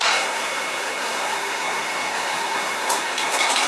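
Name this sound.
hair handling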